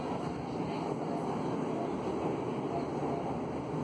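Steady running noise of a Salvador Metro Line 1 train in motion, heard from inside the passenger car.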